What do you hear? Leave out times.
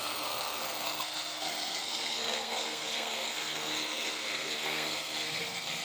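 Pneumatic needle scaler hammering continuously on a steel ship's deck to strip old paint and rust: a dense, steady buzzing rattle.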